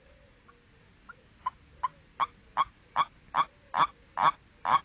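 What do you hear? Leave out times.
Common toad croaking.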